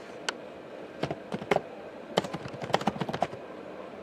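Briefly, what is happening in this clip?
Typing on a laptop keyboard: a quick, irregular run of key clicks.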